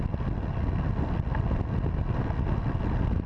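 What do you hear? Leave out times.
Steady wind rushing over a bicycle-mounted camera's microphone while riding, mixed with tyre and road rumble.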